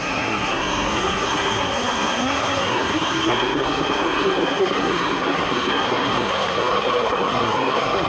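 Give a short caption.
A Prague metro train pulling out of the station.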